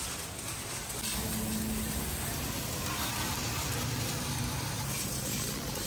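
Water jet from a pressure-washer hose spraying against the underside of a car, a steady hiss of water on metal that starts about a second in.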